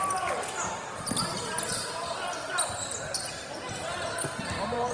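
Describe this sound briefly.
Basketball being dribbled on a hardwood gym floor, with brief high squeaks of sneakers a few times and voices calling out across the court, all echoing in a large gym.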